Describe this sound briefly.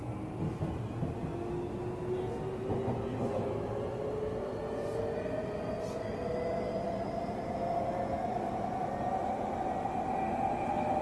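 Tokyu 3000 series electric train running, heard from on board: its traction motor whine climbs in pitch as the train accelerates.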